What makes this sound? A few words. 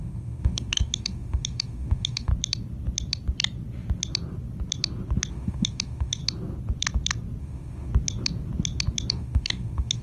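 clicks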